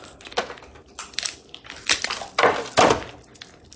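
Cooked crab cluster shells cracked and snapped apart by hand: a series of sharp cracks and crunches, the loudest two close together a little past the middle.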